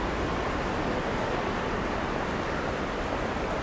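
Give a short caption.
Steady city street ambience: a continuous wash of traffic noise with faint voices of passers-by.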